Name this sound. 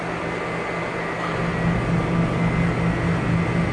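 machine hum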